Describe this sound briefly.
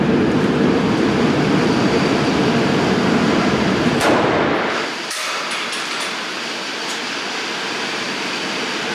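Indoor shooting range noise: a steady ventilation drone with a handful of sharp gunshot reports ringing out at intervals.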